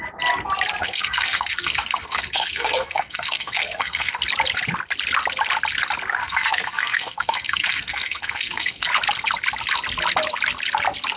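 Water pumped by a submersible pump gushing out of the end of a discharge hose and splashing onto concrete. It builds about half a second in, then runs as a steady splashing rush.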